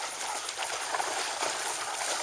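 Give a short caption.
Several dogs wading and splashing through shallow pond water: a steady splashing rush with scattered sharper splashes.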